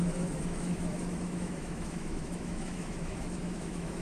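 Bus engine running steadily, heard from inside the passenger cabin: a loud steady drone with low rumble and road noise.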